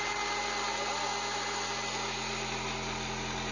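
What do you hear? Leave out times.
Erbauer ERS1100 corded reciprocating saw running continuously, its blade cutting through an old, tough timber sleeper.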